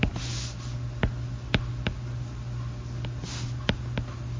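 A stylus writing on a tablet's glass screen: a handful of light tapping clicks and soft scratching as words are written by hand, over a steady low hum.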